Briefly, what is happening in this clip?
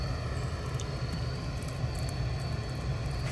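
Steady low rumble of background noise, with a faint, steady high whine above it and a few faint clicks.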